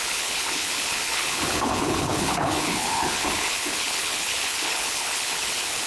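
Spirit box sweeping through radio static: a steady hiss, broken about one and a half to two and a half seconds in by a short garbled fragment that the investigators take for a spirit's voice, with a sharp tap about five and a half seconds in.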